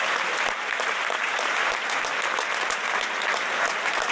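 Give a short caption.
Audience applauding.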